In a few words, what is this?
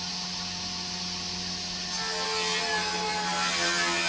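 table saw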